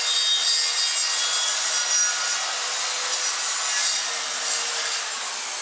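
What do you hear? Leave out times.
Electric circular saw cutting through the chest of a pig carcass: a steady motor whine under rough sawing noise.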